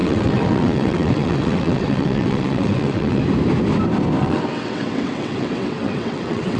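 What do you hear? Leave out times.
Freight train of covered grain hopper cars rolling past on steel wheels, a heavy low rumble.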